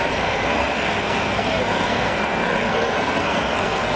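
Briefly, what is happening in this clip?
De Havilland Canada Dash 8's twin Pratt & Whitney Canada PW100-series turboprop engines running at taxi power, a loud steady rush of engine and propeller noise with a faint high turbine whine over it.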